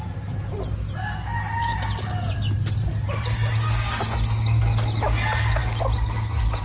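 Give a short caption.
Gamefowl chickens calling.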